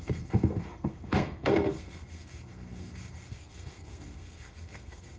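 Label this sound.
rubbing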